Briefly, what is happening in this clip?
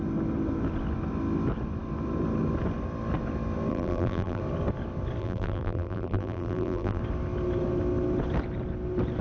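Mercury 150 XR2 two-stroke V6 outboard motor running a bass boat under way, with water rushing past the hull. The engine runs loud and continuous.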